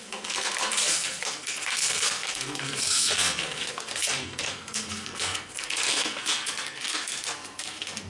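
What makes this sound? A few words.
paper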